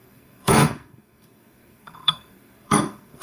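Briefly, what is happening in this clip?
A 3-pound drilling hammer strikes a steel pin punch, driving the taper pins out of an AR-15's pinned front sight base.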